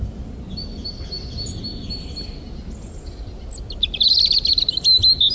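Birds calling over faint outdoor background noise. A thin, high trill of quick repeated notes starts about half a second in, and louder rapid chirping follows near the end. At the very start, the tail of a deep boom fades out.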